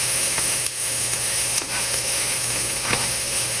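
Sliced onions sizzling in oil in a nonstick skillet, a steady frying hiss as they are sautéed toward caramelization. A spoon stirs them, with a few light clicks against the pan.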